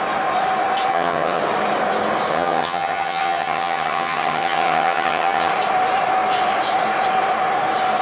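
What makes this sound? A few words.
butane torch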